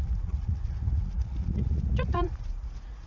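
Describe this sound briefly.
A pony trotting on grass on a lunge line, its hooves thudding on the turf.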